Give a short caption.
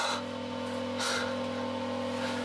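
A man's breathing.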